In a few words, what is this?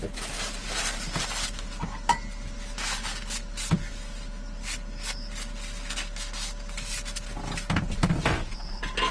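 cooking pot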